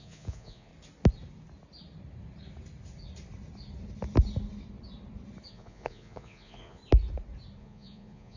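Three sharp knocks, about a second and a half, four and six and a half seconds in, the last the loudest, with a few fainter clicks between them. A bird chirps over and over in the background.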